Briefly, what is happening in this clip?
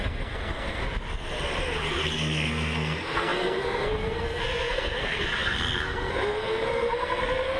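Electric go-kart motor whining from the driver's seat, its pitch climbing as the kart accelerates and dropping as it slows for the next corner, again and again, over a steady rushing noise.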